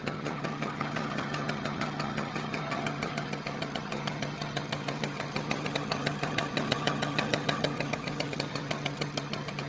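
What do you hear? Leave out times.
1964 Gitan Grillo moped's 49cc single-cylinder two-stroke engine running with a rapid, even firing beat.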